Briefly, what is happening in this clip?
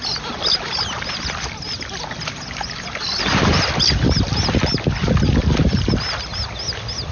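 A large mixed flock of gulls and terns calling, many short, high calls overlapping without a break.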